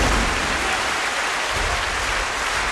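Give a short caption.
Concert hall audience applauding, a steady even clapping.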